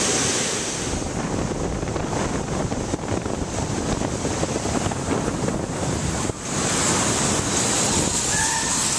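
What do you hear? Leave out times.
Rough ocean surf breaking and washing up the beach, with wind on the microphone.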